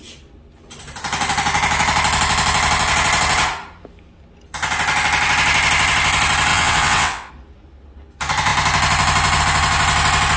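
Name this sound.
adjusting instrument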